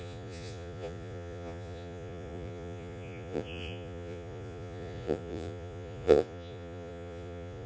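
A steady low hum with a few short, sharp clicks, the loudest about six seconds in.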